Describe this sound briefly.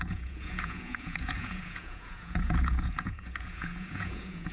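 Wind buffeting a GoPro microphone as a snowboard slides down a groomed piste, with the board's edge scraping and hissing over the snow.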